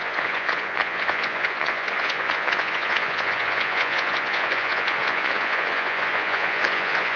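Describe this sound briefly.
Audience applauding steadily: many hands clapping in a dense, unbroken spread of claps.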